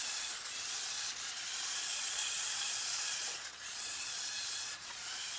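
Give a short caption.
Battery-powered toy motor and plastic gear train of a motorized building-block spider (Lepin 24010, a Lego Monster Dino clone) running steadily as it walks.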